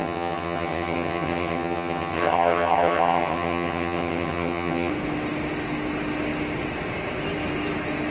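Cargo crane and port machinery running with a steady drone and a constant low hum as jumbo bags are hoisted out of a ship's hold. About two and a half seconds in, a brief loud squeal with sliding pitch rises over it for about a second.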